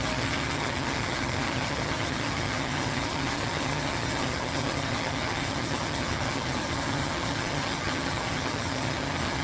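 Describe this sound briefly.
Large sawmill band saw running steadily as its blade rips lengthwise through a block of teak.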